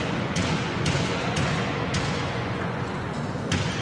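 A volleyball bouncing on the hardwood court about twice a second, as the server dribbles it before serving, over the steady noise of a large sports hall.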